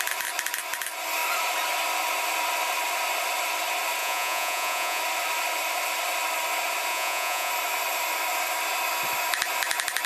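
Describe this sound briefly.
Forge air blower running with a steady rushing noise.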